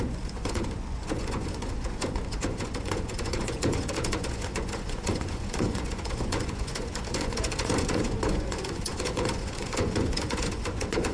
Pluie sur un coffret de volet roulant... si si le truc pour les stores la.
Rain falling on a roller shutter box at the window, a little ambiance of the city.
/Oktava mk012 ORTF & SD mixpre & Zoom h4n
Paris, France, 13 October 2016, 13:31